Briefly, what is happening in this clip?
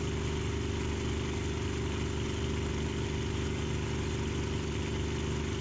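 Supermarine Spitfire's Rolls-Royce Merlin V12 engine running at steady, unchanging power in flight, with a constant rush of air over the airframe.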